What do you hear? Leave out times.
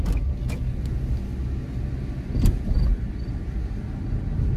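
Road and engine noise inside a moving car: a steady low rumble, broken by a few short knocks.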